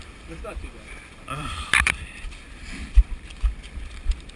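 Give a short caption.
Footsteps splashing and sloshing through a shallow, muddy creek, in short irregular bursts.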